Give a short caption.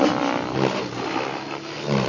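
Electric RC helicopter with 700 mm rotor blades and a Scorpion motor in aerobatic flight. The rotor blades whoosh and buzz while the motor whines, and both rise and fall in pitch and loudness as the model changes attitude and speed.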